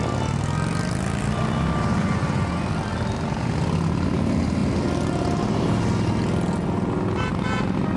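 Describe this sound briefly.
A line of big cruiser and touring motorcycles riding past at low speed, their engines rumbling one after another, with the pitch gliding up and down as each bike goes by.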